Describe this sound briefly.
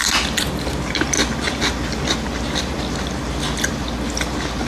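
Close-up mouth sounds of a person chewing a hand-fed mouthful of khichiri.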